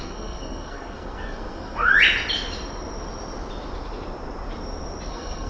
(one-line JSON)
{"title": "Vunisea-Namara Road, Kadavu Island, Fidschi - Forest on Kadavu at ten in the morning", "date": "2012-06-28 10:00:00", "description": "Recorded with a Sound Devices 702 field recorder and a modified Crown - SASS setup incorporating two Sennheiser mkh 20 microphones.", "latitude": "-19.04", "longitude": "178.17", "altitude": "120", "timezone": "Pacific/Fiji"}